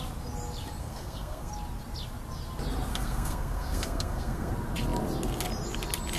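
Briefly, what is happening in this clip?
Clear plastic cake film crinkling and crackling as it is handled and peeled off a slice of baked cheesecake, with birds chirping in the background.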